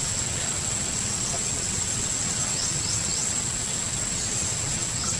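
Steady high-pitched insect trill, with a few faint short downward chirps about two and a half seconds in and near the end.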